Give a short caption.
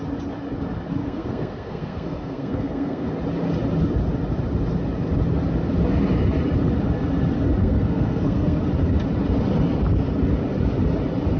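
A Thumper diesel-electric multiple unit on the move: a steady engine tone runs under the whole stretch.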